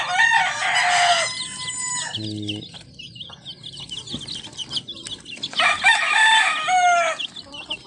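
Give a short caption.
A box of White Leghorn chicks peeping without pause in high, quick, falling chirps.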